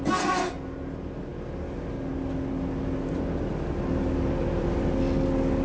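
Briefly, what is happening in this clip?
Inside the cab of a Eurosprinter class 120 electric locomotive.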